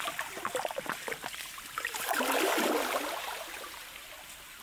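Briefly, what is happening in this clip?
Sea ice of sludge and pancake ice lapping a shore.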